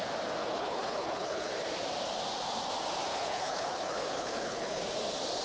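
Howling winter storm wind, a dense steady rush with a hollow moaning tone that swells up twice, about two seconds in and again near the end.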